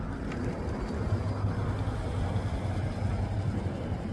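Engine of a mid-1950s Chevrolet Nomad wagon running steadily and low-pitched as the car pulls out and drives off.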